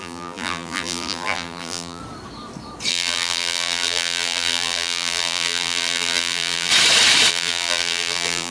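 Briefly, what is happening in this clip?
Water from an outdoor wall tap pouring and splashing into a metal basin already partly full of water.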